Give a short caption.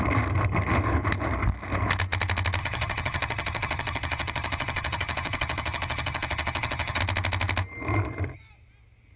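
Paintball markers firing in fast, continuous strings of shots.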